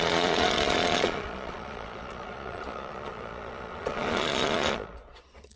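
Small portable electric fan running with one of its blades broken off completely. The noise drops much quieter after about a second, comes back loud briefly about three and a half seconds in, then stops about four and a half seconds in, followed by a few faint clicks.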